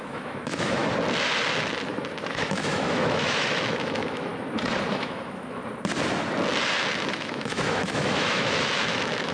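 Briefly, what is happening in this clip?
Aerial fireworks display.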